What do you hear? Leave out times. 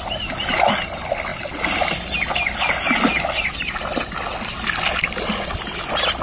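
Shallow water splashing and sloshing irregularly as a person wades and works his hands through it.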